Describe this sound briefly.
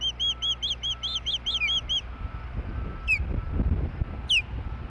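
Osprey calling.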